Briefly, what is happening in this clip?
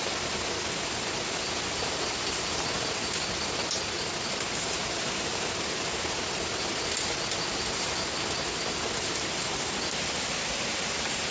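Steady outdoor hiss with a thin high whine.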